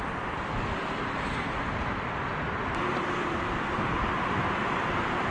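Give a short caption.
Four-engine Boeing 747 jet engines roaring at take-off thrust as the airliner rolls and lifts off.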